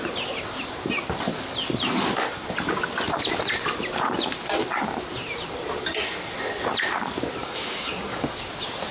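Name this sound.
chicken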